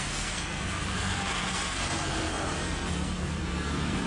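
Motorcycle engine idling steadily, a low even running note under a broad exhaust hiss.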